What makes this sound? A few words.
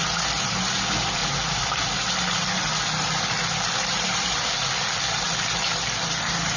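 frying meat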